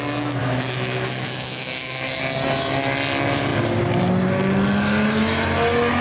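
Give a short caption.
Engines of 1950s vintage sports racing cars accelerating past one after another, their pitch rising as they pull away.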